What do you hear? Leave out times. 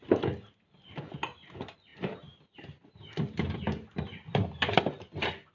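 A clear plastic container being slid into a small plastic cabinet and the cabinet doors being handled and pushed shut: a run of irregular knocks, bumps and scrapes of plastic on plastic.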